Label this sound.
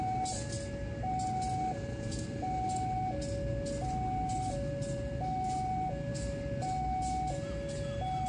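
level crossing alarm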